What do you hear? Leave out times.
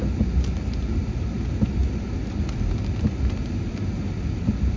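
Car cabin noise while driving on a wet road in the rain: a steady low rumble of tyres on wet pavement, with rain hitting the car and many short thumps.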